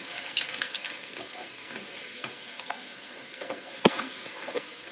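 Chicken gizzard curry sizzling in a frying pan as a wooden spoon stirs it, with the ground cumin just added, with small scrapes and clicks throughout and a sharp knock about four seconds in.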